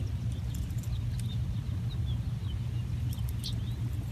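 Steady low wind rumble on the microphone, with faint short bird chirps and a few light clicks over it.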